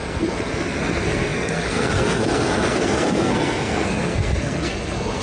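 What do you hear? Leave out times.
Sea surf washing.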